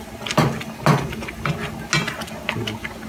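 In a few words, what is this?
utensil on pan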